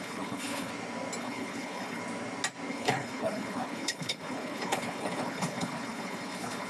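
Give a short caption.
Sharp metallic clinks and taps of a steel wrench on bolts and a steel bracket, about nine irregular hits, over a steady machinery hum.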